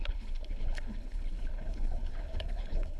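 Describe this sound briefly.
Muffled underwater ambience picked up by a submerged camera: a steady low rumble with many scattered sharp clicks.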